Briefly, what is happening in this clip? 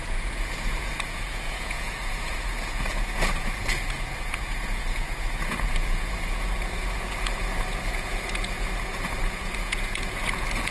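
Golf cart driving over a wet dirt road: a steady low motor-and-tyre rumble with wind buffeting the microphone, and scattered small clicks and knocks from bumps and rattles.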